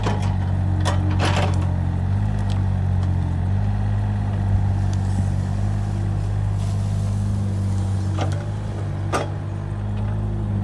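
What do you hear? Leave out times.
Takeuchi TB135 mini excavator's diesel engine running steadily under working load, with scattered sharp knocks and clanks as the bucket digs into brush and stump debris.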